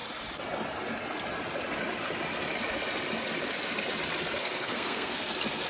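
Hillside stream running, a steady rush of water.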